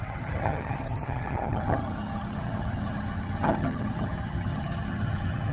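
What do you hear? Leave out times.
JCB 3DX backhoe loader's diesel engine running under load while the backhoe bucket digs dry soil, its note rising and falling as the hydraulics work. A few sharp metallic clanks from the bucket and arm stand out above the engine.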